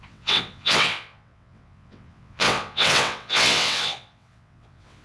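Cordless impact wrench hammering in short bursts on a tight camshaft sprocket bolt, twice about half a second in and three times from about two and a half seconds in, each burst carrying a thin whine.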